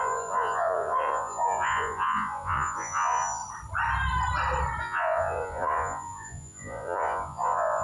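A dog barking over and over, faint, about two barks a second.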